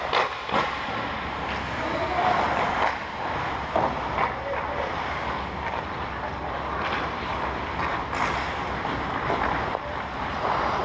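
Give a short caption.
Ice hockey play: skate blades scraping and carving the ice, with sharp clacks of sticks and pucks now and then.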